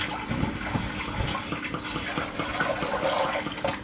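Dissolved brewing sugar in hot water poured from a stainless steel pan through a plastic funnel into a fermenter: a steady splashing pour that stops suddenly about four seconds in.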